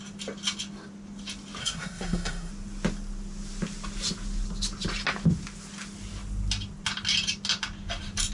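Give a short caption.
Irregular clicks, knocks and short scrapes of a plastic motorcycle windshield being handled and fitted onto the front of the bike, with small hard clatters.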